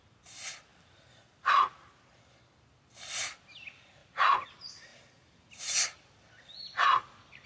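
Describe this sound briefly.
A man's forceful breathing while pressing a pair of kettlebells bottoms-up.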